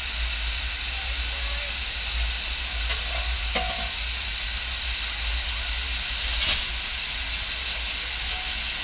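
Small industrial tank steam locomotive standing still and blowing off steam, a steady loud hiss, the sign of a boiler at full pressure with its safety valves lifting. Two faint clicks come through about four and seven seconds in.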